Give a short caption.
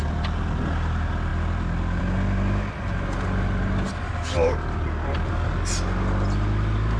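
A golf cart's engine running under load, its pitch rising and falling repeatedly as the cart drives through fresh snow, with scattered clicks and rattles.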